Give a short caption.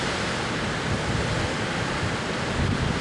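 Atlantic surf breaking on a sandy beach.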